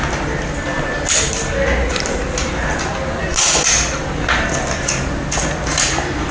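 Scattered sharp clicks and taps of plastic magnetic alphabet letters against a steel fridge door. The loudest are two clicks a quarter second apart just under three and a half seconds in.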